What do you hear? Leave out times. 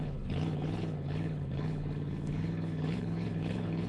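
Turbocharged Hemi V8 of a street truck, heard from inside the cab while driving, running at low revs with a steady hum.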